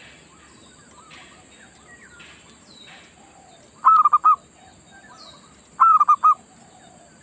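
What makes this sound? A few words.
zebra dove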